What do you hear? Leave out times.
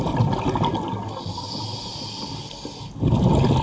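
Scuba diver breathing through a regulator underwater.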